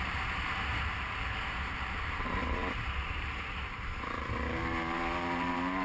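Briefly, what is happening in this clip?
Dirt bike engine under hard riding.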